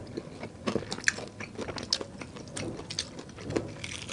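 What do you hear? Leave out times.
Crispy fried chicken and chicken nuggets being bitten and chewed: many short, sharp crunches at an irregular pace, with wet chewing between them.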